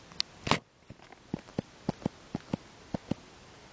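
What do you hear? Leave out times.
Jack Russell terrier chewing a toy.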